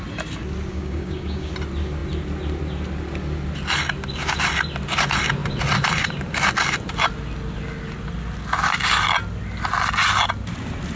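Kitchen knife cutting through red onion against a terracotta plate. Separate crisp cuts start about three and a half seconds in, and two quicker bursts of chopping come near the end.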